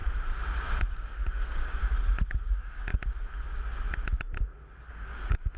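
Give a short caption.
Downhill mountain bike ridden fast over a dirt track, heard from a helmet camera: wind rumbling on the microphone and tyre noise on dirt, with frequent sharp knocks and rattles from the bike over bumps. The noise eases briefly a couple of times.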